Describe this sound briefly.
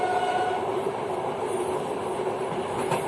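Passenger train running steadily along the track, heard from the rear of the last carriage. There is a constant rumble with a steady hum and scattered wheel-on-rail clicks.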